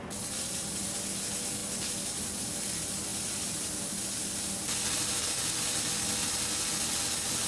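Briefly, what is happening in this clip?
Gas bubbling through water from a glass tube while phosphine bubbles ignite in ozone at the surface, heard as a steady hissing noise.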